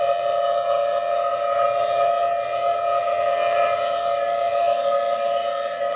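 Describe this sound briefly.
Federal Signal Thunderbolt 1000AT outdoor warning siren sounding its steady Alert signal: two close pitches held together without rising or falling. The horn rotates, so the loud tone swells and eases gently.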